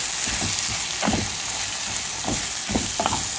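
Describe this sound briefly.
Flaked saltfish with onion, tomato and sweet pepper sizzling in a frying pan, stirred with a wooden spoon that scrapes and taps against the pan at irregular intervals.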